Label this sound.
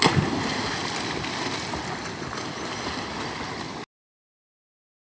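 splashing water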